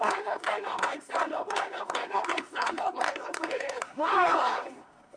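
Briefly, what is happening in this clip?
A group of young voices chanting in unison over a quick beat of sharp percussive hits.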